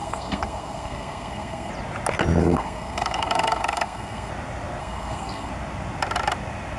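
Boeing 737-700 jet engines at low power during taxi, a steady distant rumble. About two seconds in there is a sharp, loud knock, followed by a short clattering rattle, with a shorter rattle near the end.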